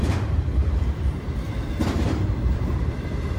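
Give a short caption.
BNSF intermodal freight train's cars rolling past: a continuous heavy low rumble with irregular clacks of wheels over the rail joints.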